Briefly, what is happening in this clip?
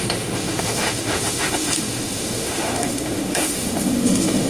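Flatbread dough sizzling as it fries in a small pan on a camping stove. A utensil scrapes and clicks against the pan as the bread is turned over.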